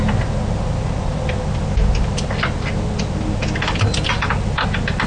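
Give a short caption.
Light, irregular clicking of a ratchet and wrench loosening a 10 mm bolt.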